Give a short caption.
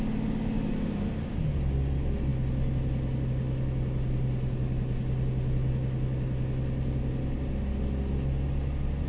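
Volvo B9TL double-decker bus's six-cylinder diesel engine running as the bus drives, heard from inside the upper deck as a steady drone.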